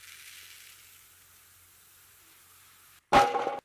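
Dry split lentils (toor dal) pouring in a steady hiss into a clay pot, which stops suddenly after about three seconds. Near the end comes a sudden loud clatter with a short metallic ring.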